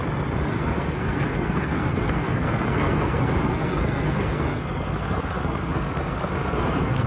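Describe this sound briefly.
A steady, low motor drone under wind noise on the microphone.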